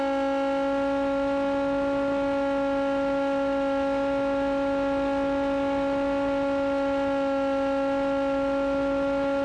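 Electric motor and propeller of a radio-controlled aircraft, heard loud and close through its onboard camera, running with a steady whine at nearly constant pitch.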